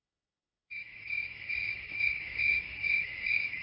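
Crickets chirping in a steady night chorus, pulsing about twice a second, coming in about a second in after a moment of silence.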